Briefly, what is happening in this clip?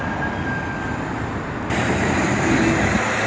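Nova LFS articulated hybrid-electric bus, with a Cummins ISL diesel and an Allison EP 50 hybrid drive, pulling away from a stop.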